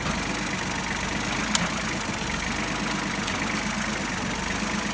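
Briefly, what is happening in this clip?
Compact tractor engine running steadily.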